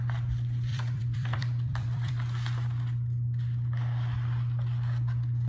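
Scissors cutting construction paper: a run of small snips and crisp paper cuts. Under them is a steady low tone that steps up in pitch near the end.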